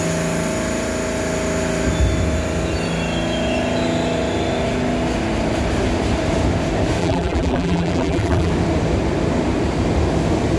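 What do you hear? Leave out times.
R68 subway train pulling out of an underground station.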